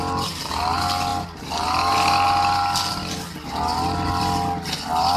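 Brush cutter with a cutting blade mowing tall grass, its small engine revving up and easing off in repeated surges every second or two as the blade swings through the grass.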